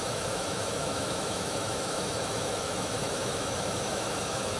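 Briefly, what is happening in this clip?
Gas camp stove burner running steadily at full flame, heating a mess tin of water that is coming up to a boil.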